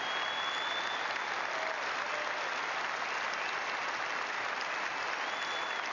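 Audience applauding steadily, a dense sustained clapping that does not let up.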